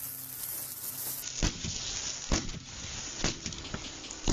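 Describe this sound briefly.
Firecrackers going off in a matchbox model.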